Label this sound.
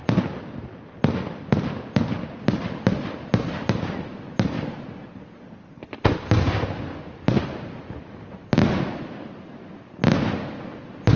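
fireworks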